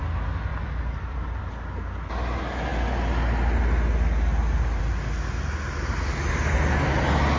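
Street traffic: cars passing on a town road, the sound swelling twice as vehicles go by, over a steady low rumble.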